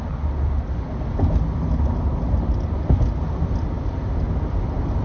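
Road noise inside a moving car on a freeway: a steady low rumble of tyres and engine, with a couple of light knocks about one and two and a half seconds in.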